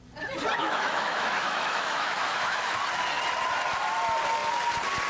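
Studio audience applauding, breaking out about half a second in after a brief hush and then holding steady.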